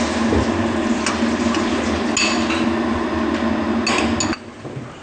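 A metal spoon clinking against a china bowl a few times, sharp single clicks with the loudest about halfway through, as sour cherries are spooned onto dolma in a pot. A steady low hum runs underneath and cuts off suddenly near the end.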